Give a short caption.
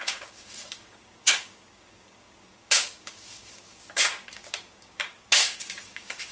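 Sheet of printer paper being sliced with a freshly sharpened rail spike knife: about a dozen short, sharp cutting and rustling sounds.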